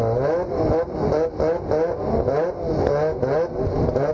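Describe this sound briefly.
Rotary engine of a dirt-oval hotrod race car heard from inside the cockpit, revving up and down rapidly and repeatedly as the throttle is worked on and off.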